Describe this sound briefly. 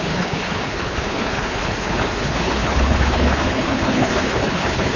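Steady hiss of heavy rain on a wet road, with the low drone of a box truck's diesel engine as the truck climbs slowly away.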